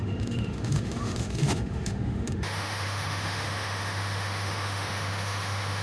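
Plastic tortilla bag crinkling as it is handled, with shop background noise. About two and a half seconds in, it cuts to a steady sizzle of pork and vegetables frying in a pan over a low steady hum.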